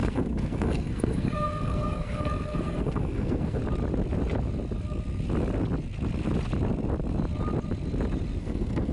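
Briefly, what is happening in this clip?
Mountain bike riding over a rough trail, picked up by the GoPro: steady wind buffeting and rumble with frequent rattling knocks from bumps.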